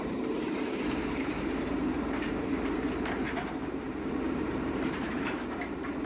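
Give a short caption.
Heavy hydraulic scrapyard machinery working a scrapped car into a car baler.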